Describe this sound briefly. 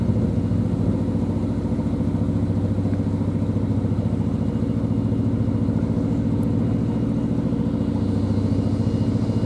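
Narrow boat's inboard engine running steadily at low cruising revs, a constant low drone that swells slightly now and then.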